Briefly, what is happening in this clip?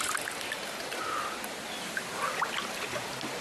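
Water splashing and trickling in several short bursts, with scattered small clicks.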